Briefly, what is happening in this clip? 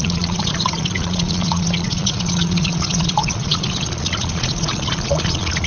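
Water trickling steadily over flat stones into a shallow pebble-bottomed garden pond, with many small splashes and a low steady hum underneath.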